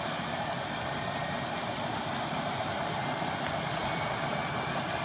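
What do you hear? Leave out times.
Bell 206 JetRanger helicopter starting up on the ground: the turbine's whine rises steadily in pitch as the engine spools up and the main rotor gathers speed, the whole sound growing gradually louder.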